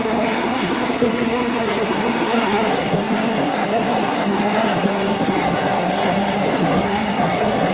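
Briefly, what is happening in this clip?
Wheels of a long JR Freight container train of Koki flat wagons rolling past at close range: steady, loud wheel-on-rail noise from the passing wagons.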